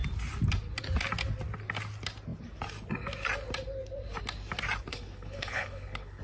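Raw lamb liver and fat cubes being mixed with spices by hand in a metal tray: wet squelching with a string of irregular sharp clicks as pieces and fingers hit the tray.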